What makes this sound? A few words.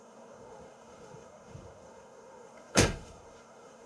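hum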